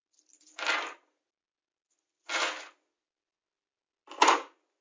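Three short clinking clatters about a second and a half apart, from a handful of steel acorn nuts and the plywood parts of the rack being handled.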